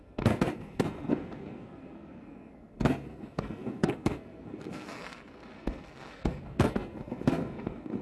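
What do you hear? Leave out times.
Fireworks display over the sea: a few scattered loud bangs from bursting shells.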